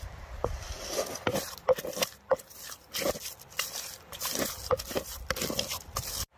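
Wooden pestle knocking and mashing butter in a wooden bowl: irregular dull knocks and squashing scrapes, one or two a second, stopping suddenly near the end.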